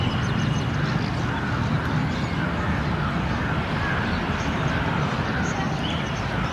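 Steady low outdoor rumble with faint, short wavering calls scattered through it.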